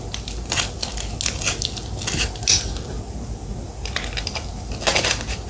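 Utility knife blade scraping and slicing through sticky tape on a small wrapped plant pot: faint scratchy cuts, crinkling of the wrapping, and a sharp click about two and a half seconds in.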